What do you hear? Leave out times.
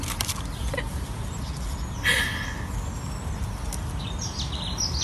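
Birds chirping over a steady, low outdoor rumble.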